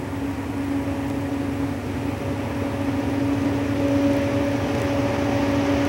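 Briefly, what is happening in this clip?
A CSX diesel freight train approaches along the track.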